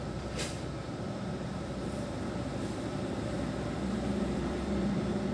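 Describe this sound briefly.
Electric KRL commuter train running, heard from inside the passenger car: a steady rumble with a faint steady whine.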